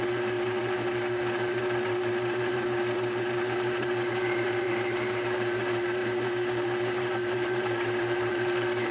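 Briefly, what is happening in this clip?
Electric overhead-drive motor running steadily, belt-driving the spinning cutter of a horizontal cutting frame on a rose engine lathe: a constant hum with one steady tone that holds its pitch throughout.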